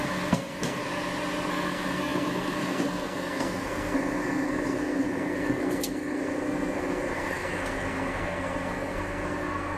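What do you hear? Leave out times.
Japa 700 firewood processor running steadily, driven through its PTO shaft by an electric three-phase power pack, with a constant hum.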